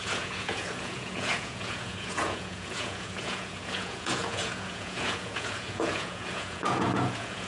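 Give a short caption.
Spatula scraping and stirring chicken and onions in an aluminium kadai, with frying underneath, while the water cooks off.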